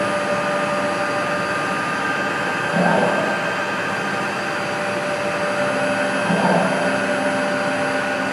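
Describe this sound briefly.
CNC router running a G-code job under Mach3 control.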